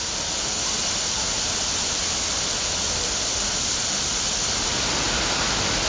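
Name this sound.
ambience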